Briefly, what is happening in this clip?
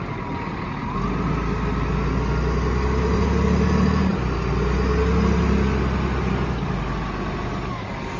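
Volvo wheel loader's diesel engine running and revving up and down in long swells as it works.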